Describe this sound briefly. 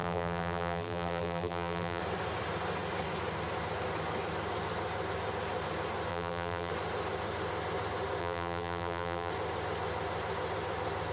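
Diesel train engine idling at a station platform.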